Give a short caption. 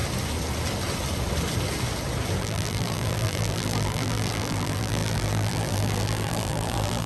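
Fountain water jets splashing steadily into the basin, with a low hum underneath.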